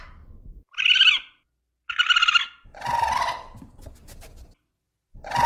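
Raccoon vocalizing: a series of short, high-pitched cries, each under a second long and about a second apart, with a few faint clicks between them.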